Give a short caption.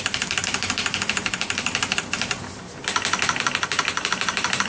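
Typing on a Razer BlackWidow mechanical keyboard with Kailh orange switches.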